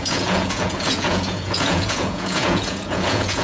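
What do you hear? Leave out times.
Cam-driven automatic machine forming metal bulb-holder shells, running steadily: a fast, continuous clatter of metal clicks and clinks over a low steady hum.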